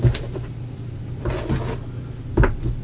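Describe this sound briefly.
Wooden jigsaw puzzle pieces being handled and fitted together on a tabletop: a few light, separate clacks and taps with soft handling noise between them.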